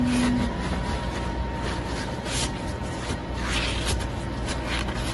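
Paper towel dampened with isopropyl alcohol rubbing along a resin vat's aluminum frame, wiping off resin residue, in soft, irregular swishes.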